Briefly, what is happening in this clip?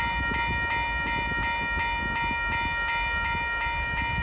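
Level crossing warning bell ringing steadily as a coal train approaches.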